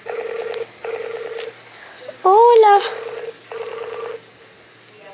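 Skype outgoing call ringing tone from a tablet speaker, unanswered: pairs of short warbling rings, each about half a second, with pauses between the pairs. A brief voice cuts in about two and a half seconds in.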